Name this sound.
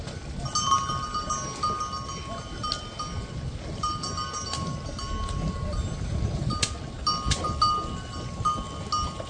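cowbell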